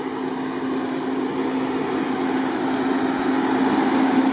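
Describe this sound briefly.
Jeep Wrangler's engine running at a steady pitch while the vehicle sits bogged in deep mud, slowly growing a little louder.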